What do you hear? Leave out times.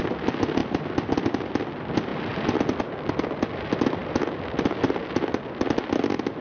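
Aerial fireworks going off in rapid volleys of bangs and pops.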